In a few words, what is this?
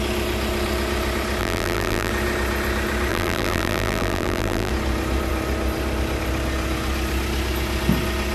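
truck engine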